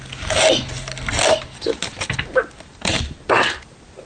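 Painter's tape being peeled off a painted storage carousel: several short tearing sounds over the first three and a half seconds, with light handling noise between them.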